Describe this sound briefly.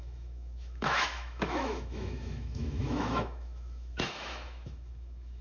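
A plastic wallpaper smoother scraping across grasscloth wallpaper to press it flat and work out wrinkles. A sharp tap.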